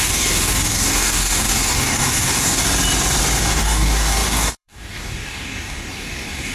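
Motor vehicle running along a road, a steady low rumble with rushing wind noise on the microphone. It cuts off abruptly about four and a half seconds in, giving way to quieter outdoor road noise.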